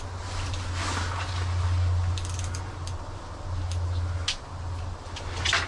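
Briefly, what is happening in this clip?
Fishing reel being cranked to bring a pike up through the ice hole, with rubbing and light clicking from the reel and line over a steady low hum.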